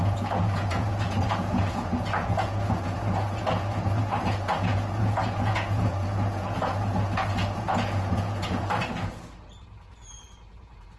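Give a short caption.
Miele WS 5405 front-loading washing machine in its wash phase: the drum motor hums as the drum tumbles the load, with frequent clicks and clinks of the wet laundry and trainers knocking in the drum.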